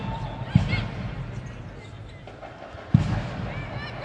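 A basketball bounced on a hardwood court: two separate bounces, one just under a second in and one just after three seconds in, over steady arena background noise. There are faint short squeaks about a second in.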